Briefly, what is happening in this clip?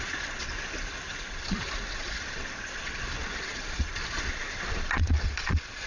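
Water rushing steadily around a whitewater kayak on a fast, shallow river, with paddle strokes.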